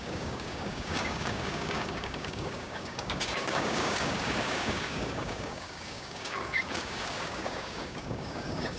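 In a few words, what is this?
wind noise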